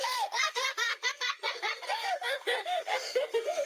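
Children laughing and giggling hard in high-pitched, rapid bursts.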